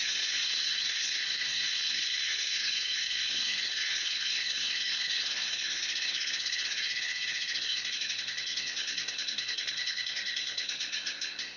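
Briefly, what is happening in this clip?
Cycletrack CK-042 rear hub's three-pawl freehub clicking as the wheel coasts.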